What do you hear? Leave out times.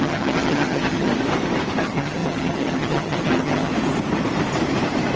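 Freight cars (gondolas and tank cars) rolling past at close range: a steady rumble and clatter of steel wheels on the rails.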